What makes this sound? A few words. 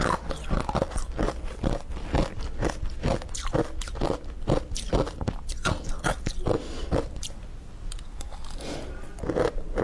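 ice chewing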